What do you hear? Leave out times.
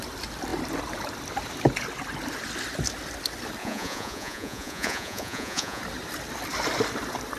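Kayak paddles dipping and splashing through choppy sea water, with a few sharp knocks along the way and wind on the microphone.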